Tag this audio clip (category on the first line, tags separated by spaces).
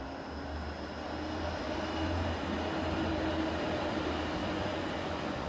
Soundscapes > Urban
tram vehicle